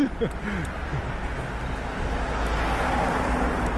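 Road traffic: a motor vehicle approaching on the road, its engine and tyre noise growing louder over the last two seconds.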